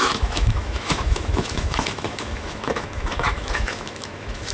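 Paper and plastic packaging being handled: a kraft paper envelope is opened and a plastic-wrapped item pulled out. The loudest part is a short rustling burst right at the start, followed by scattered crinkles, crackles and light taps.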